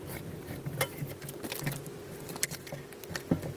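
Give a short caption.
Sheets of cardstock and paper being handled and pressed: scattered rustles, taps and scrapes.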